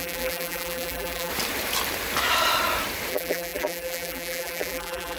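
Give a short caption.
Shallow river running steadily over stones.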